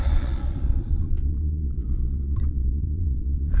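A man's long, breathy sigh in the first second, over a steady low rumble, with a few faint clicks as he twiddles a wire.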